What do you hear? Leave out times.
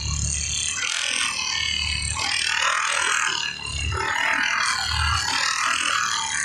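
Handheld percussion massage gun running with its head pressed against a person's back through clothing. It buzzes, and its sound rises and falls unevenly as it is pressed and moved.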